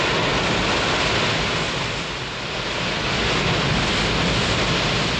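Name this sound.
ocean waves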